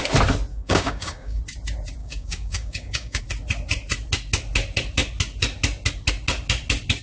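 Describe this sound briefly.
Round metal flour sieve over a glass bowl, tapped and shaken by hand to sift flour through.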